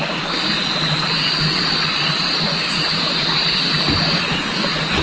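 Nocturnal rainforest chorus of insects and frogs: one unbroken high-pitched trill over a steady hiss. Brief handling noise near the end.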